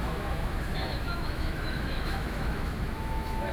Yonghe District, New Taipei City - Father and child conversation
Father and child conversation, Sony PCM D50 + Soundman OKM II
台北市 (Taipei City), 中華民國, 29 September